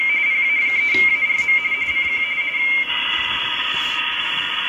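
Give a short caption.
Amateur radio RTTY signal from an Icom IC-7100's speaker on the 40 m band: a station calling CQ, sent as a fast warbling two-tone teletype data signal.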